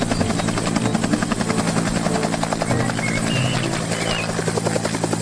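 Bell UH-1 Huey helicopter lifting off and flying: the rapid, even beat of its two-blade main rotor over a steady low engine and gearbox drone.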